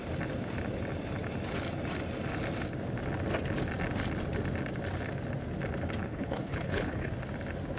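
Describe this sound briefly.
Car driving on an unpaved gravel road, heard from inside the cabin: a steady rumble of tyres and engine, with gravel crackling and ticking against the car.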